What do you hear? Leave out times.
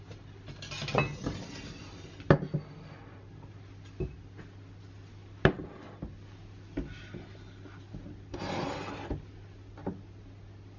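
Kitchen utensils, wooden spatulas and metal mesh strainers, clattering and scraping as they are lifted out of a perforated stainless-steel utensil holder. Several sharp clinks and knocks come as the holders and ceramic utensil crocks are set down on the countertop, over a low steady hum.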